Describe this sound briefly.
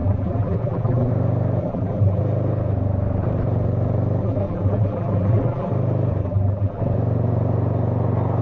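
Motorcycle engine running at low revs, heard from the saddle, its note wavering as the throttle is eased on and off.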